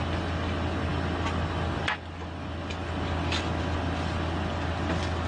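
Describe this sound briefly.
A plastic Coca-Cola bottle twisted open with a short hiss of escaping gas.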